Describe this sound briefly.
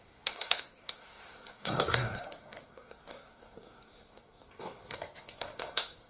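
Metal tyre levers being handled and pried between a motorcycle tyre's bead and its spoked rim.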